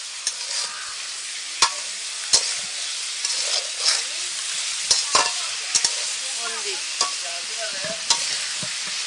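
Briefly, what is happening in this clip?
Beef curry sizzling and frying in oil in an aluminium pot.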